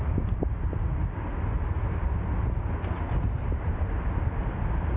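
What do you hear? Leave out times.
Steady low rumble of wind buffeting the microphone mixed with vehicle noise, heaviest in the bass.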